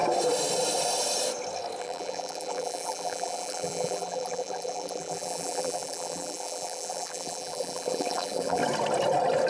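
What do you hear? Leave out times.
Scuba diver breathing underwater through a regulator.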